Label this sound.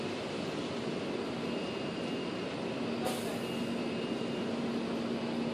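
train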